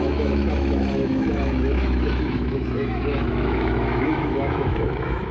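Beechcraft 18's two Pratt & Whitney R-985 radial engines droning in a low flypast, the pitch falling as the aircraft passes overhead and draws away.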